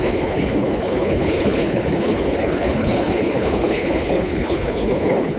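Mumbai suburban EMU local train running past at speed close by: a steady, loud noise of its coaches and wheels on the rails.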